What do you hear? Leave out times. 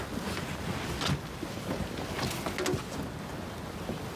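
Snow-covered poly tarp of a lavvu shelter being handled and tugged by hand: fabric rustling and scraping, with scattered sharp clicks and knocks.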